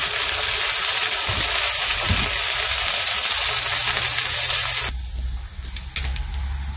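Butter sizzling in a stainless steel frying pan as a slice of egg-soaked bread fries. About four and a half seconds in it drops suddenly to a fainter sizzle with scattered pops.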